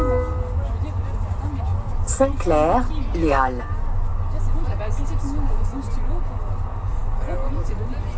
Agn s at work Les Halles RadioFreeRobots